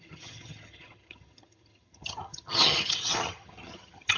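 Close-up eating of spicy noodle soup: soft chewing, then a loud slurp of noodles and broth lasting about a second, starting a little after two seconds in. A few sharp utensil clicks against the pot come near the end.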